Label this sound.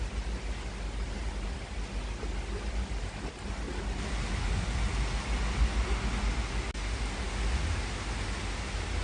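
rain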